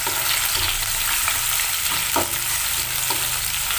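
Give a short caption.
Sliced shallots sizzling steadily in hot oil in a nonstick wok as they are stirred with a plastic slotted spatula.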